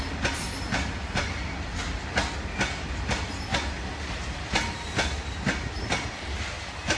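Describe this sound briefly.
Goods train's freight wagons rolling past with a steady rumble, their wheels clattering over the rail joints in a fast, regular run of clicks.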